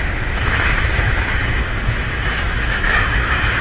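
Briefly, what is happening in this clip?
Wind rumbling on a chest-mounted GoPro's microphone over a steady airy hiss, riding a ski chairlift.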